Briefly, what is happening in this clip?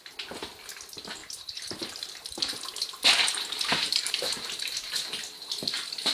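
Water running, a steady hiss with scattered small knocks and clicks.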